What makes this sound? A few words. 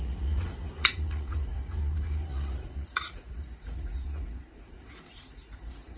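spoon and plate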